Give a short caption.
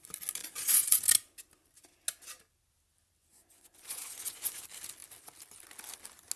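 Crumpled newspaper packing crinkling and rustling as hands dig through it inside a foam-lined shipping box.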